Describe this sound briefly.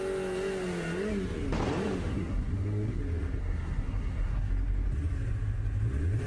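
Street sports bike's engine revved hard and held at high revs for long stretches, dipping and rising again several times, as the bike works on hard field soil.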